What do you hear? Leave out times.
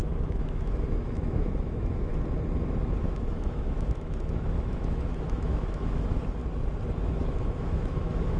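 Yamaha Tracer 9 GT's three-cylinder engine running at road speed, heard from a helmet camera with wind and road noise.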